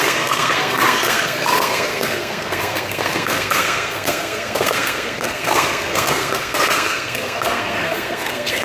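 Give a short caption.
Pickleball rallies: repeated sharp pops of paddles striking a plastic ball, with the ball bouncing on the hard court, inside a large indoor court hall. Players' voices and chatter run underneath.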